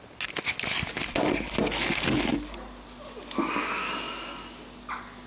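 Handling noise from a camera being moved and set down on a desk: a rapid run of knocks, rubs and clicks for about three seconds. Then a steady low hum continues, with a faint rustle and one more small click.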